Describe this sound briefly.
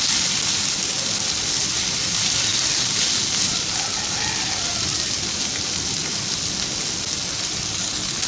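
Chopped onion, capsicum, cabbage and tomato frying in oil in a nonstick pan, a faint steady sizzle. A few light clicks of a spatula stirring the vegetables come through it.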